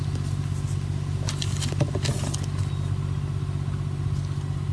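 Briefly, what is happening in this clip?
A motor running steadily with an even low hum, with a few faint rustles and taps from wet fish skins being smoothed out on newspaper.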